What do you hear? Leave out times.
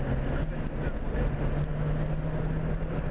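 Turbocharged 1.8 Zetec four-cylinder engine of a Ford Fiesta XR2i at speed, heard inside the cabin over heavy road and wind noise.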